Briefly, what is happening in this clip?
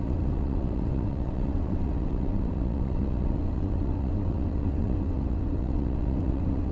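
MAN truck's diesel engine running at a steady, even pitch, with road noise, while the truck drives along.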